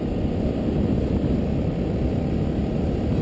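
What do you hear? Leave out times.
Yamaha Ténéré motorcycle riding along at road speed: its engine running steadily under a heavy rumble of wind noise on the bike-mounted camera.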